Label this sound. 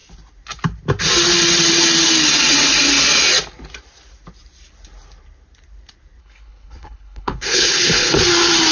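electric screwdriver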